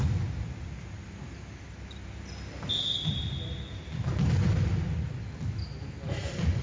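Volleyball struck twice, about five seconds apart: each hit is a sharp slap that echoes around a large indoor sports hall. A brief high squeak comes between the two hits.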